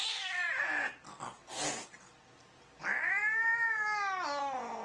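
Angry domestic cat yowling while held down for examination: a long drawn-out yowl that stops about a second in, a short hiss a little later, then a second long yowl from about three seconds in that falls in pitch as it trails off.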